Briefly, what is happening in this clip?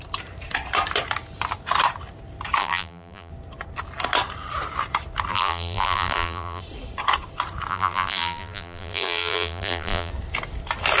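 Plastic clips and LED strip boards being pried and snapped off a sheet-metal light-fixture tray: irregular sharp clicks and snaps.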